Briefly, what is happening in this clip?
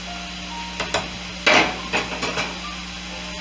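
Metal spoon knocking and scraping against a large aluminum pot while stirring lima beans and sausage, a series of separate clacks.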